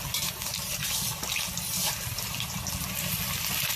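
Batter fritters (pakudi) deep-frying in hot oil in a metal kadai: steady sizzling and bubbling, with scattered small pops.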